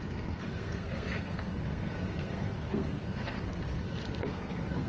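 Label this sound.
hose spray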